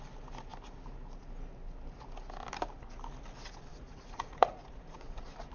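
Ribbon being pulled tight and tied into a bow around a cardstock box: faint rustling of ribbon and card with scattered small ticks, and one sharper click a little over two-thirds of the way through.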